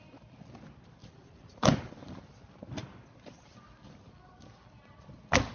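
Two loud thumps, about three and a half seconds apart, of gymnasts landing on a large inflatable air mat.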